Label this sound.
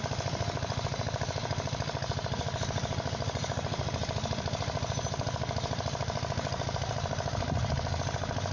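hum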